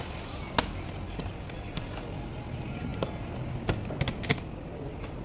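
Scattered sharp clicks and taps of a screwdriver and fingertips on a laptop's metal keyboard plate while the keyboard is being removed, with a quick cluster of them about three and a half seconds in and a pair near the end, over steady background noise.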